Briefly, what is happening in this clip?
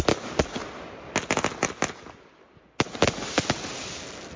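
Lesli 'Prezident Piro' 144-shot 25 mm firework battery firing in rapid salvos: tight clusters of sharp bangs as the shells launch and burst, each volley fading into a hiss before the next, about a dozen volleys with short gaps between them.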